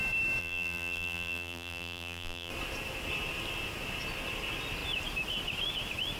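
Railroad grade-crossing warning bell ringing faintly, about two strokes a second, cutting off about a second in as the crossing signal ends. After it, faint bird chirps: short rising and falling notes.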